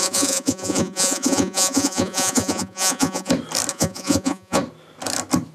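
A French flick screwdriver clicking quickly, about five clicks a second, as it drives a small brass screw into the record player's case; the clicking stops near the end.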